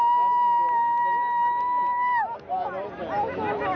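A horn sounds one steady blast for about two and a half seconds, its pitch sagging as it cuts off. Crowd chatter follows.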